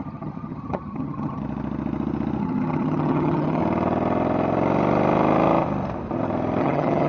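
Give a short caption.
Yamaha Bolt's 942 cc V-twin running through a homemade, unbaffled slip-on drag pipe.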